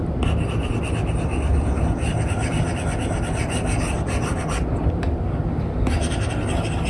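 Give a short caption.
Apple Pencil 2 with an Elecom nib scratching across an Elecom paper-like film on an iPad as it draws, faint.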